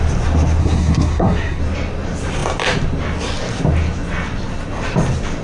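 Knife filleting a piau fish on a wooden cutting board: soft scraping strokes and a few light taps, the sharpest about three seconds in, over a faint steady low hum.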